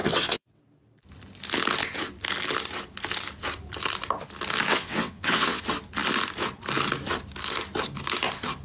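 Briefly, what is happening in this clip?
Hands kneading and pressing slime: a stream of sticky crackles and clicks as it is squeezed and pushed.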